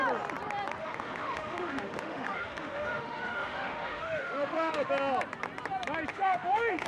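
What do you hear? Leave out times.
Indistinct shouts and calls from players and sideline spectators at a youth soccer match, rising and falling, with no clear words.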